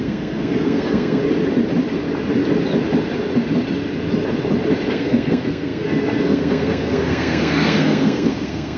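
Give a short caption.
Long passenger train hauled by a GE GEU40 diesel-electric locomotive, pulling away from a standstill under power, its coaches rolling past with wheels clicking over the rail joints.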